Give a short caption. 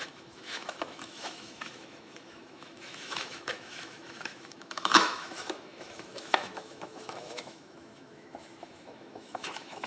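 Paper and packaging being handled by hand: irregular rustles, crinkles and taps of leaflets, cardboard and a clear plastic tray.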